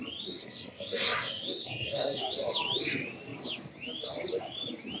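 Electric motor of a 1:32-scale ES-32 slot car lapping a track, its high whine sweeping up and falling away two or three times a second as the car speeds along the straights and brakes for the corners.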